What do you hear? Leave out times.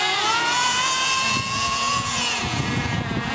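Nitro RC car engines buzzing as the cars race, the pitch climbing as they accelerate and dropping as they let off, over and over.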